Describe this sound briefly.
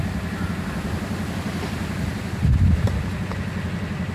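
A metal spoon stirring and scraping against an aluminium cooking pot full of rice.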